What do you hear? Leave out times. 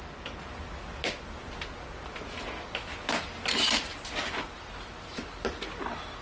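Scattered sharp knocks and clicks.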